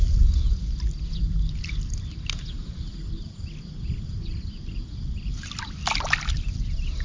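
Water trickling and splashing as a fishing net is handled, over a low rumble. There is a short sharp sound about two seconds in and a louder splash about five and a half seconds in.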